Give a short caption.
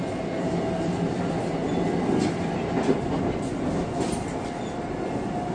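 Subway train running: a steady rumble of wheels on track with a low hum and a faint whine that slowly rises in pitch.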